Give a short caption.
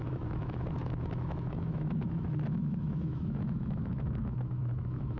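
Morris 1100 banger's four-cylinder engine running, heard from inside the stripped-out cabin.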